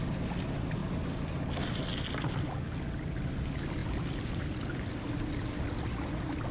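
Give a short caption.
Bicycle tyres running through shallow floodwater on a lane, the water hissing and splashing, under a steady rush of wind on a bike-mounted action camera's microphone.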